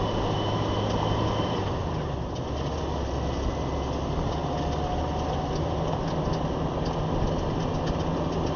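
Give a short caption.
Underbody driving noise of a Jeep Wrangler YJ heard at its Corporate 14-bolt rear axle.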